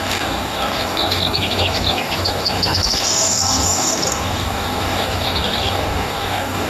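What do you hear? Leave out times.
Small birds chirping and calling.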